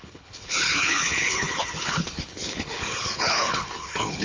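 Wild turkey gobbler fighting a decoy: a sharp hit about a third of half a second in, then rough flapping and wavering calls that peak again near the end.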